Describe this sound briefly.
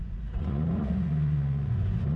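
2025 Aston Martin Vantage's 4.0-litre twin-turbocharged V8 at the exhaust, in its standard exhaust setting.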